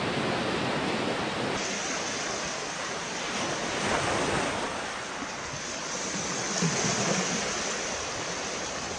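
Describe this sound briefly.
Ocean surf.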